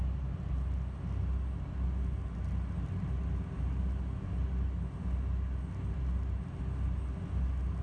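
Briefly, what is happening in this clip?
High-speed passenger boat's engines running at cruising speed, heard inside the cabin: a loud, steady low drone that pulses slightly, with a faint steady hum above it.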